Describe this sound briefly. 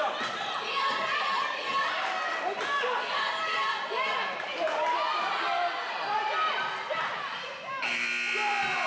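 A basketball dribbled and bouncing on a hardwood gym floor, with players and spectators shouting in the echoing gym.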